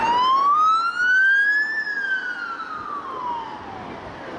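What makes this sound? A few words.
ambulance siren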